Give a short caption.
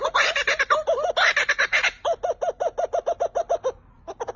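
Laughing kookaburra laughing.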